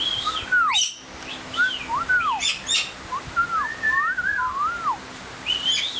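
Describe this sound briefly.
Galah calling: a run of short whistled notes that rise and fall.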